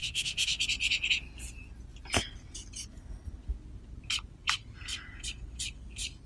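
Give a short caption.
Brush-tip marker rubbing over paper as colours are blended.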